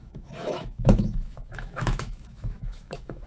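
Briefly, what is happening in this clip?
Blue-gloved hands tearing and handling clear plastic wrapping and cardboard packaging.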